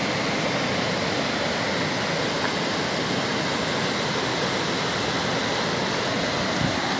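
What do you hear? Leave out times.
Waterfall pouring into a rocky pool: a steady, loud rush of water.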